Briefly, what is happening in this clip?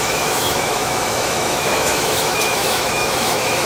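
Electric nail file (e-file) running steadily with a coarse sanding-cap bit, buffing down calloused skin on the sole of a foot.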